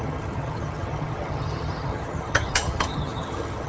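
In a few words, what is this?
hand tool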